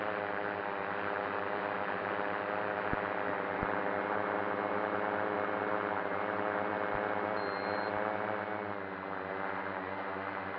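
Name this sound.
drone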